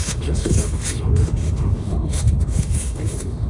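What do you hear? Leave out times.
A small metal hand tool scratching through fresh cement mortar, cutting crack-like seams into the face of an art-concrete step: a run of short, irregular scraping strokes.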